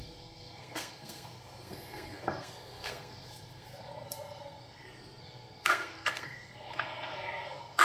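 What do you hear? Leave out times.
Metal fork and spoon clicking and scraping against a plastic tray and lifting fried noodles, a handful of sharp clicks.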